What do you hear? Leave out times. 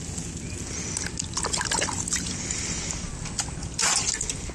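Wet mud and shallow muddy water sloshing and squelching in irregular bursts as the mud is dug and scooped.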